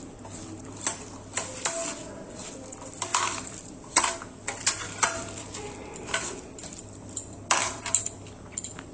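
A hand squeezing and mixing a shredded chicken, onion and spice mixture in a stainless steel bowl, with sharp, irregular metallic clinks as the bangles on the wrist knock against the bowl. The clinks thin out near the end.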